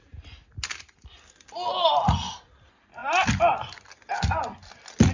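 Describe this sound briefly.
A quick run of sharp plastic clicks and knocks as toy action figures are handled and clashed together.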